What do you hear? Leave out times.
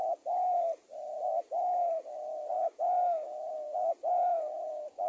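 Spotted dove (tekukur) cooing over and over.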